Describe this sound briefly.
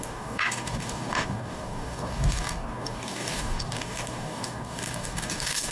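Foil trading-card packs crinkling in gloved hands, and a pack being torn open: a few light clicks early.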